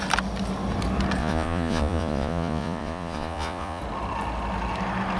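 Diesel freight locomotive GMTX 2284 running with a steady low hum as it pulls its train slowly toward the camera, with a few faint clicks.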